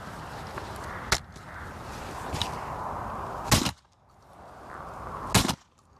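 Three shotgun shots: a sharp crack about one and a half seconds in, then two louder shots with a short ring after them, near the middle and shortly before the end, over a steady background hiss.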